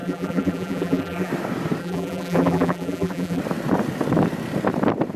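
Wind buffeting the microphone of a moving motorcycle, over the motorcycle's engine and surrounding street traffic; louder gusts swell about two and a half and four and a half seconds in.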